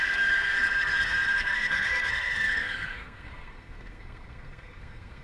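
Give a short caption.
Whine from a noisy timing belt tensioner on a running VW Mk2 1.8 L four-cylinder engine, heard over a steady hiss of noise dubbed onto the soundtrack.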